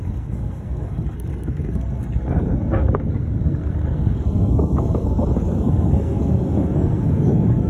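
Wind buffeting a phone microphone on a moving motorcycle, with the ride's engine and road noise underneath. It grows louder about three seconds in.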